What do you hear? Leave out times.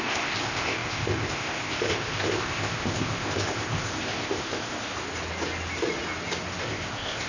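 Rain pattering steadily on a metal roof, a dense even hiss dotted with many small taps.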